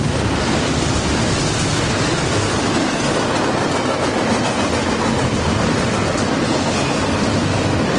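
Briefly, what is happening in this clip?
A BNSF double-stack container freight train rolling past close by: a steady, loud noise of steel wheels running over the rails.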